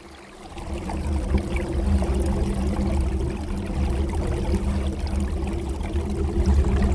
Franklin Ave, Nelsonville, OH, USA - BuchtelOhioLocalSpring
A spring on private land where local residents come to fill jugs of drinking water. The spring pours from 3 clay pipes coming out of concrete face, into concrete trough with drain in middle. It's a very large spring said to be draining from an old flooded mine and may contain high levels of aluminum.
28 September 2019